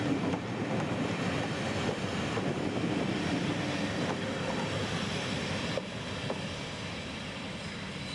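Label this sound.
train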